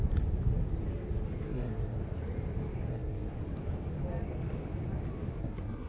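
Steady low rumble of road traffic, with faint voices in the background and a few light clicks just after the start.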